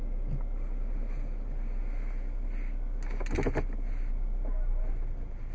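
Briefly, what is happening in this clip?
Steady, low background noise inside a car cabin.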